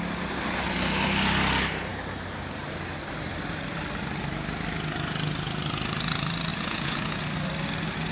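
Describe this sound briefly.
Go-kart engines running on a track, with karts passing close by.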